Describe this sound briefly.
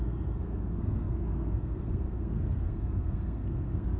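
Car driving along a road: steady low rumble of the engine and tyres on the road surface.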